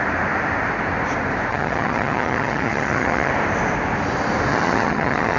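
Steady, even vehicle noise with no sharp sounds.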